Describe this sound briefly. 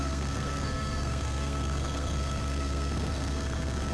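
Helicopter in flight, heard from inside the cabin: a loud, steady drone of engine and rotors, heavy in the low end, with several constant whining tones above it.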